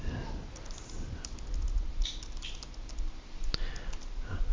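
Computer keyboard being typed on: a run of separate keystroke clicks at an uneven pace, fairly faint.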